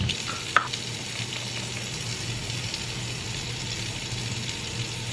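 Kitchen faucet running steadily into a stainless steel sink, the stream splashing as makeup brushes are rinsed under it, with one short click about half a second in.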